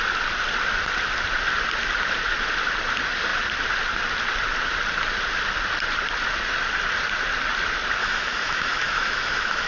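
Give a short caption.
Mountain creek water rushing steadily over rocks and through an aluminium Eldorado sluice box, with a few sharp clicks scattered through it.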